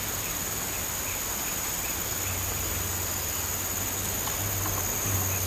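Insects trilling steadily and continuously in a high pitch over open-air background noise, with a low hum coming in partway through.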